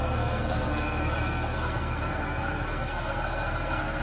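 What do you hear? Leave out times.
John Deere 5204 tractor's diesel engine running steadily under load as it pulls a rotary tiller through the soil.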